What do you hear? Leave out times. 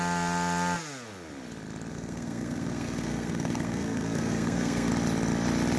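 Komatsu Zenoah 261 two-stroke brush cutter engine running fast and steady.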